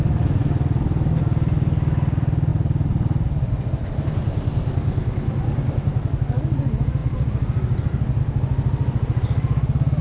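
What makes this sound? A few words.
motorcycle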